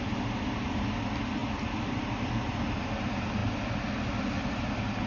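Pot of mung bean soup boiling on the stove: a steady low rumble with a hiss over it.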